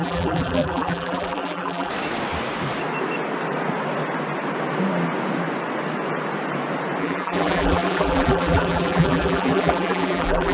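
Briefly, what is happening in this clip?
Steady rushing of river water running over nearby rapids.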